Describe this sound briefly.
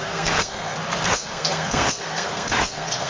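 Automatic band saw blade sharpening machine running.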